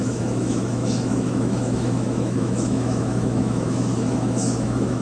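A steady low mechanical hum with an even rushing noise over it, unchanging, with a few faint soft hisses on top.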